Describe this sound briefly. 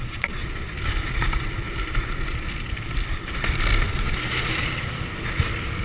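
Mountain bike riding down a dirt trail: steady wind on the microphone and tyre noise on the dirt.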